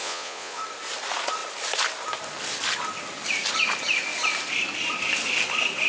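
Wet plantation ambience after rain. A steady high insect drone runs under scattered soft knocks, the sharpest about one and a half seconds in. In the middle a bird calls: a run of short falling notes, then a held trill.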